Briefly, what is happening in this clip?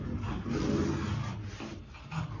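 Cowhide leather being cut along a traced pattern line: an uneven series of short cutting strokes.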